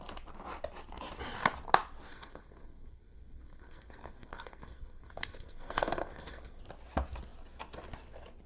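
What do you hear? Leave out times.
Corrugated cardboard shipping box being torn and pried open by hand: irregular crinkling, tearing and rustling of the cardboard and its packing tape, with a few sharp knocks as the box is handled.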